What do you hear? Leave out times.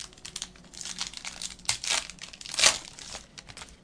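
Glossy trading cards being shuffled and handled, crinkling and rustling.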